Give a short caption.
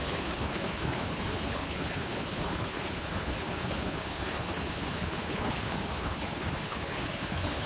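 Cyclone wind and heavy rain: a steady roar of rushing noise.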